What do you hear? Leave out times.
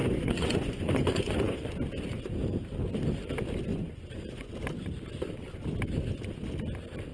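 Downhill mountain bike descending a dirt trail at speed: heavy wind rumble on the camera microphone over tyre noise on dirt, with occasional sharp knocks from the bike over bumps.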